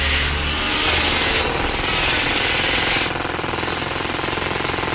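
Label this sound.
jackhammer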